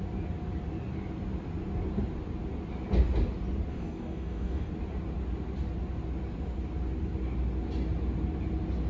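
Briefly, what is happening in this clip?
Berlin U-Bahn F90 three-phase AC train running along the line, heard from on board: a steady rumble of wheels on rail with steady motor tones.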